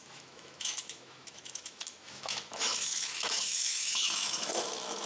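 Small plastic pull-back toy motorcycle being run along a tray, its wind-up spring motor whirring with a ratcheting buzz for about a second past the middle, ending in a click; a few light taps and clicks of plastic on the tray before it.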